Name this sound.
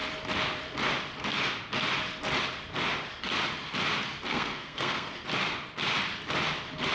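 wooden sticks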